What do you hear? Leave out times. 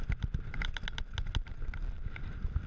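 Mountain bike riding fast down a dirt singletrack, heard from a camera on the rider. Wind buffets the microphone with a heavy low rumble, over tyre noise on dirt and frequent clicks and rattles from the bike, along with a steady high hum.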